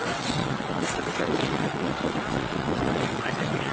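Indistinct distant voices of rugby players calling out on the field over a steady outdoor rumble.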